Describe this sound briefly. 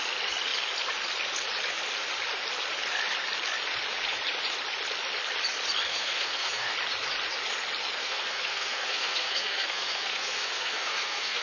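Steady flowing water, like a stream or fountain.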